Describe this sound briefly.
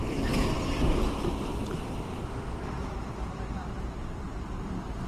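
A truck passing on the highway.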